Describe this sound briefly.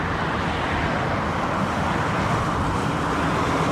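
Motorway traffic passing below: a steady rush of tyre and engine noise from trucks and cars.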